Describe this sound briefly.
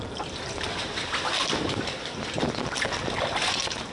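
Kayak paddle strokes.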